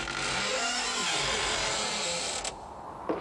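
A long, drawn-out creak over a loud hiss, its pitch sliding slowly downward, cutting off suddenly a little under two and a half seconds in; a single sharp knock follows.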